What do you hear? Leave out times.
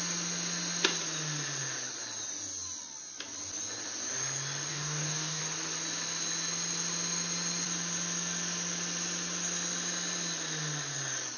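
Kitchen blender motor running from a homemade 12 V to 220 V inverter, switched on and off in three runs.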